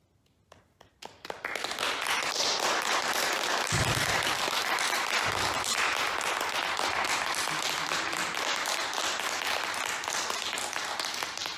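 The last chord of a grand piano dies away, and about two seconds later applause starts, a dense steady clapping that stops sharply at the end. Two low thuds come partway through.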